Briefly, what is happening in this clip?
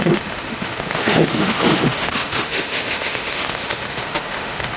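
Nylon fabric of a Zerogram tent rustling and crinkling as it is handled and pitched, with scattered sharp clicks and taps of poles and clips.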